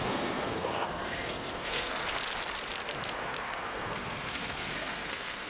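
Sea surf breaking and washing up a pebble beach as a steady rushing hiss, with a stretch of clattering pebbles about one and a half to three seconds in.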